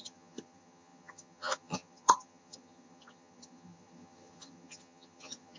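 Close-miked gum chewing: scattered wet clicks and smacks of the mouth, with one sharper, louder click about two seconds in.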